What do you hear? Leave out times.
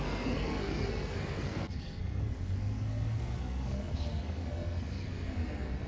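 Urban street ambience: a steady wash of passing road traffic.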